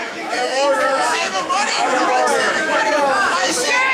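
Many voices talking over one another at once: loud, continuous overlapping chatter with no single speaker standing out.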